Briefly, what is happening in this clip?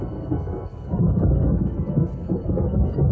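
Thunder rumbling in deep rolling peals from a tropical storm.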